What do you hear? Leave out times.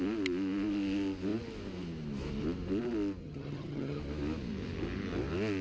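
Motocross bike engines revving, the pitch climbing and dropping over and over as the throttle opens and shuts.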